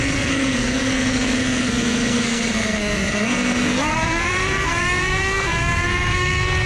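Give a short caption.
Kyosho USA-1 Nitro monster truck's two-stroke nitro glow engine running hard. Its pitch climbs under throttle and drops sharply several times as the 3-speed transmission changes gear, with steadier, lower-pitched running in between.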